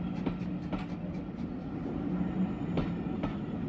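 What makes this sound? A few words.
steam train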